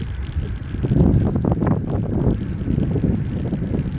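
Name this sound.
wind noise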